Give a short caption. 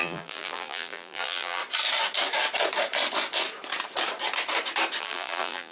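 A long kitchen knife cutting open a plastic bag of paprika powder: a run of short crackles and scrapes as the blade works through the plastic and the bag crinkles in the hand.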